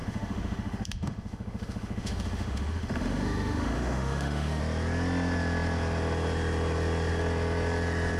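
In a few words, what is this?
ATV engine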